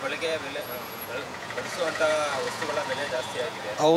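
Softer voices talking over a steady background of street traffic noise.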